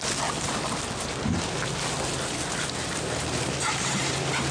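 Pointer puppies romping and play-fighting on grass: scattered short scuffs and rustles, with a couple of louder scuffles near the end.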